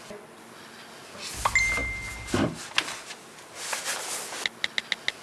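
Smartphone texting sounds: a short steady beep about one and a half seconds in, then near the end a quick even run of keyboard tap clicks, about six a second.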